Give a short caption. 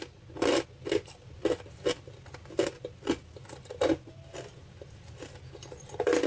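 Crushed ice being chewed.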